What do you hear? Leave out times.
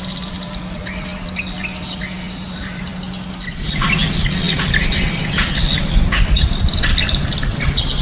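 Steady high-pitched drone of insects in a swamp forest, with faint bird chirps.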